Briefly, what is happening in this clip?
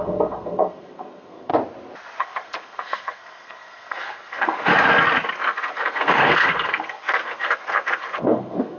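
1968 Polaris Mustang's two-stroke engine running.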